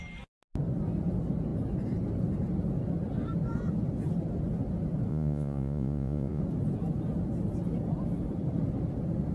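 Airliner cabin noise in flight: a steady, loud roar of the jet engines and airflow heard from inside the cabin, starting about half a second in.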